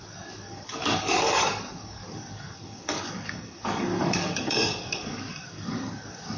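Perforated steel skimmer stirring potato slices in a steel pot of boiling water. A scraping rustle comes about half a second in, then several sharp metal knocks and clicks against the pot between about two and a half and four and a half seconds in.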